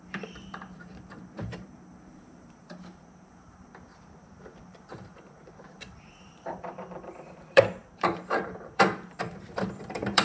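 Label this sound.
plastic parts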